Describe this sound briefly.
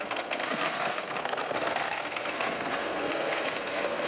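Excavator demolishing a wood-framed house: timber framing, siding and roofing cracking, splintering and crashing down in irregular bursts. Under it runs the excavator's steady drone.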